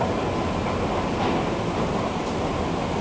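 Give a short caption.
Subway station escalator running, its steps and drive machinery giving a continuous, steady rumble.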